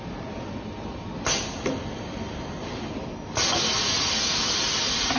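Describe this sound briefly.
Compressed air released by a machine's pneumatic actuators.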